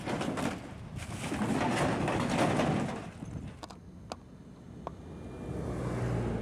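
Fallen sheet-metal awning and brick rubble clattering and scraping as it is pulled about, loudest about two seconds in. A few sharp clicks follow, then a low rumble near the end.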